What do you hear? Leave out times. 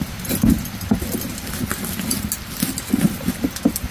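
Irregular light taps and knocks, scattered unevenly.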